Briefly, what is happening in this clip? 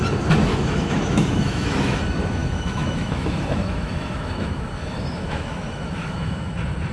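Freight cars (tank cars, covered hoppers and a boxcar) rolling slowly past on steel rails: a steady rumble of wheels with a few sharp clanks and a faint wheel squeal.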